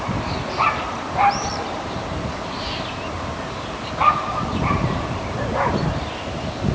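A dog barking: several short barks at irregular intervals.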